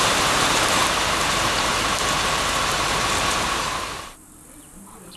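Heavy rain pouring down, a steady loud hiss, cutting off suddenly about three and a half seconds in to a much quieter outdoor background.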